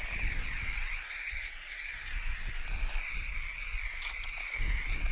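Aerosol can of marking paint spraying in one long, continuous hiss, starting a moment in. Wind rumbles on the microphone underneath.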